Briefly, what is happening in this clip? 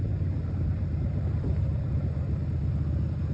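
Motorcycle engine running while riding along.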